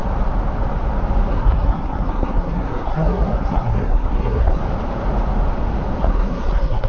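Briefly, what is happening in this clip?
Car driving along: steady tyre and engine noise, mostly low rumble.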